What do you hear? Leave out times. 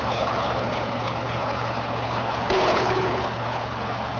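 Steady hum and rushing of a Thermotron environmental test chamber's refrigeration and fans, growing louder as the chamber door is opened.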